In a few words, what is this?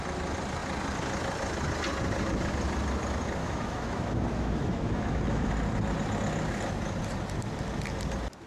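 truck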